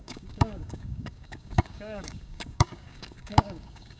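Basketball dribbled slowly on pavement, a sharp bounce about once a second, with a few short vocal syllables between the bounces.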